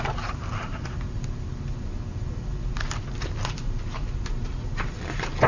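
A hardcover picture book being handled and its page turned: a few light paper clicks and rustles, mostly in the second half, over a steady low hum.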